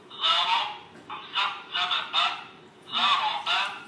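Dany Ahsan-ul-Kalam smart Quran reading pen playing a recorded voice through its small built-in speaker, spelling out an Arabic word letter by letter in a string of short syllables with brief gaps. The voice sounds thin, with no bass.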